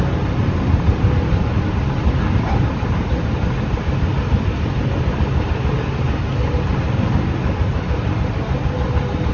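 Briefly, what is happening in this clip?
Mother cat purring steadily while her kittens nurse: a continuous low rumble.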